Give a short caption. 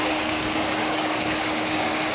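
Steady rush and splash of water from a splash pad's spray jets and falling water, over a constant low hum.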